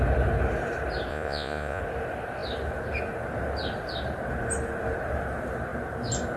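Small birds chirping faintly: about a dozen short, high chirps, each sliding downward, scattered irregularly. Under them is a low background rumble that fades away within the first second.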